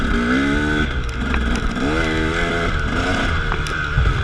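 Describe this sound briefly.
KTM 300 two-stroke dirt bike engine revving up and falling back again and again while riding a rough trail, with rattling and scraping from the bike.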